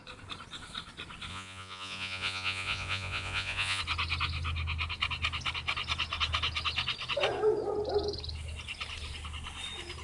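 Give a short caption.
American bully dog panting rapidly and steadily with its mouth open.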